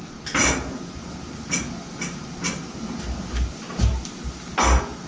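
Sharp metallic knocks and clanks of a steel crossmember being worked into place in a truck frame: two loud strikes, about half a second in and near five seconds, with several lighter taps and dull bumps between.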